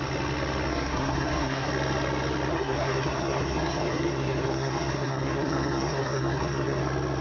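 A boat's engine running steadily, a low even drone with no change in speed.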